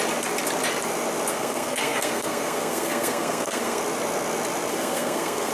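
A steady mechanical hum with a few light clicks from test leads and clips being handled; the sharpest click comes near the end.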